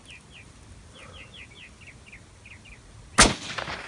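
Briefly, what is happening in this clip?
Small birds chirping in quick short series.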